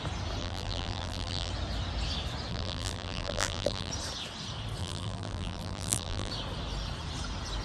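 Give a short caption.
Small birds chirping repeatedly over a steady low background rumble.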